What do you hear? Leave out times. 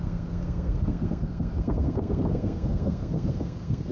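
Sirens wailing, several rising-and-falling sweeps overlapping one another over the steady hiss of rain.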